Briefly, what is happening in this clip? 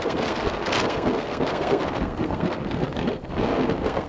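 Strong, gusty wind blowing across the microphone.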